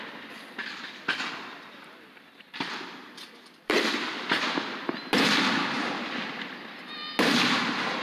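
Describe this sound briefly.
Aerial fireworks shells bursting overhead.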